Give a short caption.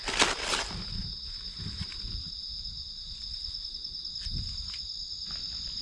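A steady, high-pitched chorus of night insects, with dry leaves rustling and crackling as mushrooms are picked by hand from the leaf litter.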